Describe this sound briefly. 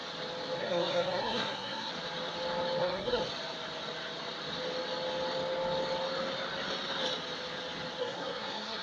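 Rice threshing machine running under load as rice sheaves are fed into its drum: a loud, steady mechanical noise.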